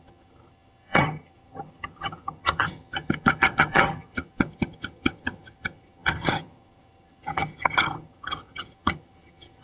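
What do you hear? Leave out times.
Light taps and clicks of glassware being handled.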